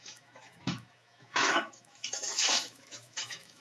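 Trading cards being handled and flipped through: a few short slaps and sliding swishes of card stock, the sharpest about one and a half seconds in, followed by a longer shuffling rustle and some faint ticks.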